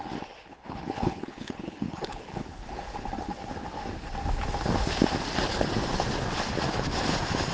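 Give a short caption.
Snowboard sliding and carving over fresh snow, with wind rushing over the body-mounted camera's microphone.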